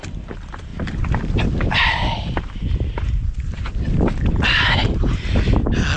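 Wind buffeting an action camera's microphone in a steady low rumble, with scattered clicks of footsteps or gear on rock. Two short, loud breaths, about two seconds in and again near the end, from a runner panting after a hard climb.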